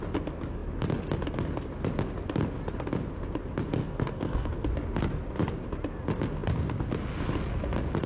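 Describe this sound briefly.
Aerial fireworks shells bursting.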